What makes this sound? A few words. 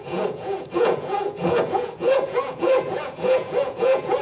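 hand saw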